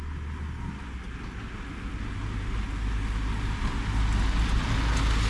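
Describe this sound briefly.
Road vehicle noise.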